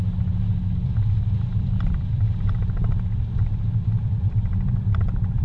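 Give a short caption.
Steady low rumble of a car's engine and tyres heard from inside the cabin while driving on a highway, with a constant low hum and a few faint ticks.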